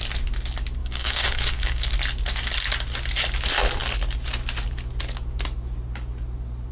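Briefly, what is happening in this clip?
Trading cards and their plastic sleeves being handled and shuffled.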